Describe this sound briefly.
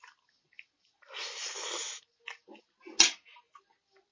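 Close-up eating sounds of a man eating Maggi noodles.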